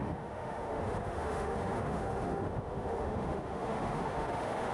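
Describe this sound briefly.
Freight train of tank-container wagons passing close by at speed, a loud steady rumble with wheels clacking over rail joints.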